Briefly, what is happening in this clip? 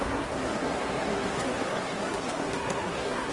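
Steady hiss of sea water washing and lapping, with faint scattered crackles.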